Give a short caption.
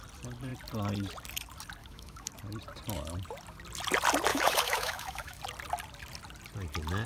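Shallow river water running and trickling around hands rummaging through the stream bed.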